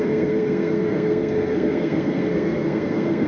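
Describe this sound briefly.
Cabin noise of a Boeing 737-800 taxiing, heard inside the cabin: its CFM56 turbofan engines running at taxi power as a steady, loud rumble, with a humming tone that comes and goes.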